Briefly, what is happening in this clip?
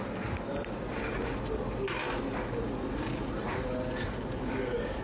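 A metal spoon and pan knock and clink against a plate as chili is spooned onto hot dogs.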